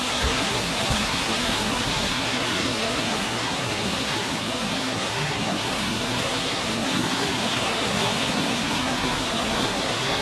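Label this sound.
background noise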